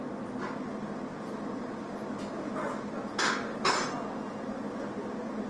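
Jewellery laser welding machine running with a steady hum and hiss while it self-checks and charges. Two sharp knocks come about three and three and a half seconds in.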